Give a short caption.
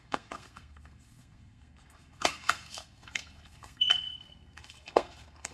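Cardboard packaging being handled: a box insert lifted out and paper flaps opened, with scattered taps, knocks and rustles.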